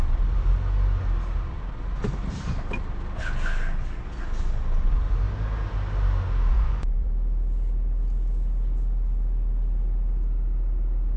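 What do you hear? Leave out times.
Scania R410 truck's 13-litre six-cylinder diesel engine running hard under load, heard from inside the cab, as the truck tries to climb away in a higher gear on snow.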